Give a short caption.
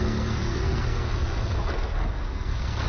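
Sodikart RX7 rental kart's 270 cc engine running hard on track, its pitch rising and falling repeatedly as the kart accelerates and slows through corners. Heavy low wind rumble sounds on the onboard microphone.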